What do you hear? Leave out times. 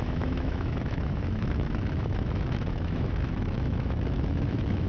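Onboard sound of a 1200 cc motorcycle being ridden.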